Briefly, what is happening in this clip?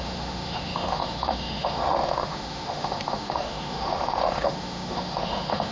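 Outdoor nature ambience from a film soundtrack.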